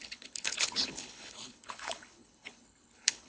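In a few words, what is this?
hooked fish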